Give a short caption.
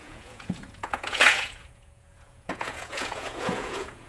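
Dry grain rustling and crunching as a hand stirs it in a bamboo winnowing tray.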